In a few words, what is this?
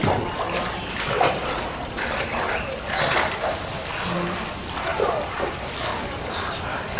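bird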